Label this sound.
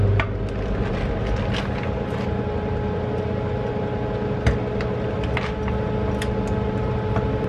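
induction cooktop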